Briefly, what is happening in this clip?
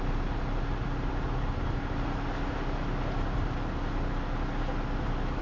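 Concrete mixer truck running steadily while it discharges concrete through its chute: a constant diesel engine rumble with a steady hum over it.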